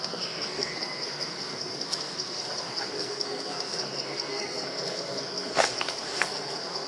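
Insects chirping in a steady, fast, high pulse, about five pulses a second. A single sharp click sounds about five and a half seconds in.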